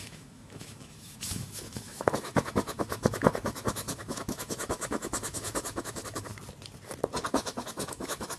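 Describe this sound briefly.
Scratch-off lottery ticket being scratched off by hand: rapid, continuous scraping strokes over the coated play areas in long runs, with brief pauses between them.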